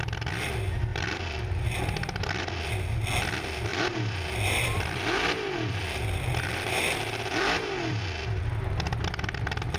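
Mega truck's big-block Chevy V8 revving up and down several times, its pitch rising and falling every second or so, with the strongest revs in the middle.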